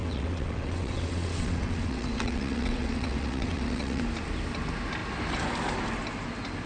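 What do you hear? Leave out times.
Car engine and road noise heard from inside the cabin as it drives slowly.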